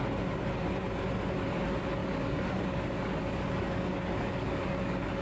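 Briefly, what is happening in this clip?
Excavator's diesel engine running steadily at idle, a constant hum with a steady pitched drone and no change in speed.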